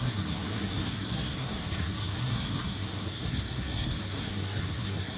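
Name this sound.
animal call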